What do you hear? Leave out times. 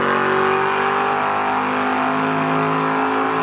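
Burnout car's engine held at high revs, its pitch dipping and climbing back several times as the throttle is worked, with the rear tyres spinning and smoking on the pad.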